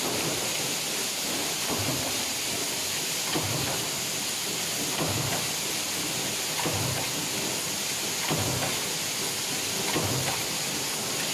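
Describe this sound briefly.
Power press running a progressive stamping die for cabinet hinge parts.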